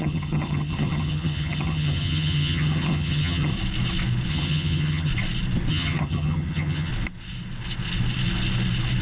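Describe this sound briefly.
A vehicle driving steadily along a gravel dirt road: a constant engine hum under the rushing noise of tyres on gravel, with scattered small clicks and rattles.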